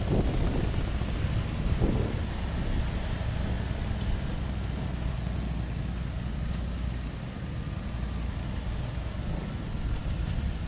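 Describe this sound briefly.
Motorcycle engines running at riding pace: big Harley-Davidson V-twin touring bikes just ahead and the rider's own Keeway V250 V-twin.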